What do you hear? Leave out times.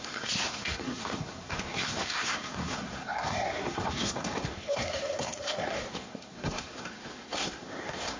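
Irregular footsteps, knocks and shoe scuffs of hikers climbing down a metal ladder and scrambling over sandstone boulders and sand.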